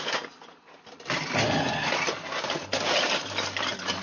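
Hands rummaging through a box of loose plastic miniature-kit parts and sprue, the pieces clattering against each other, starting about a second in, with one sharper click near the middle.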